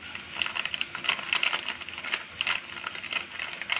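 Chopped vegetables sizzling in a little oil in a frying pan: a steady hiss with many irregular crackles.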